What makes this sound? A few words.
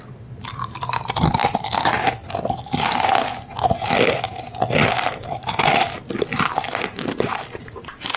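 cookie eating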